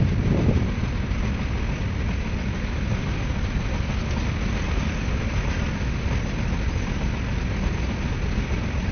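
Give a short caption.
Freight train of covered goods wagons rolling past on steel rails.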